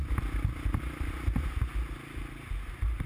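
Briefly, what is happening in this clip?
Honda ATC350X three-wheeler's single-cylinder engine running as it rides along, its revs rising and easing off repeatedly, with wind buffeting the microphone and occasional clatter.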